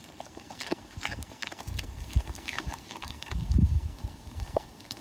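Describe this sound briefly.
English setter biting and chewing pieces of raw carrot, a run of crisp crunches.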